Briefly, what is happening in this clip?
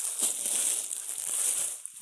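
Clear plastic shirt packaging crinkling and rustling as packets of folded shirts are handled and moved, with a few sharper crackles.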